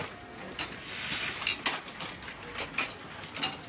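Automatic ningyo-yaki baking and bagging machine at work: irregular mechanical clicks and clacks, with a short burst of hiss about a second in.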